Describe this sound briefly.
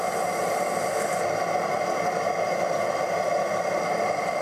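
Four-cylinder oscillating steam engine for a model boat running steadily on steam, a continuous hiss of exhaust steam over its mechanical running.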